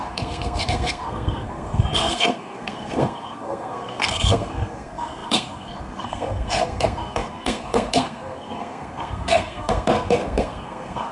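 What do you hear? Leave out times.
A kitchen knife sawing through a baked banana cake in its pan: the blade rasping and scraping through the crust in irregular strokes.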